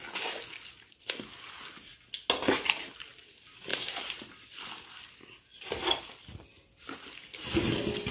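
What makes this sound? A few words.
food mixing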